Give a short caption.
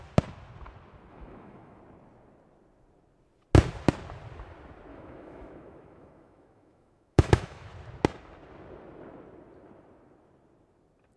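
Fireworks display.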